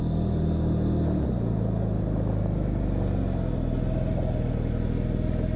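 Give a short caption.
Nissan Xterra SUV's engine running as the truck pulls off a loose dirt slope and drives across gravel.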